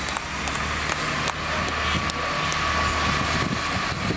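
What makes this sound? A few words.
diesel truck engine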